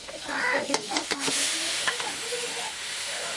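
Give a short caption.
Food frying in hot oil in a steel wok.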